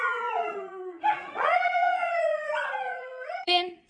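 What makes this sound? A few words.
dog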